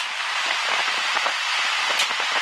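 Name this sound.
blower heater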